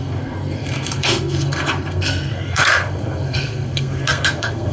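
Kitchen utensils and dishes clinking and knocking against each other in a few separate hits, the loudest about three seconds in, over a low steady hum.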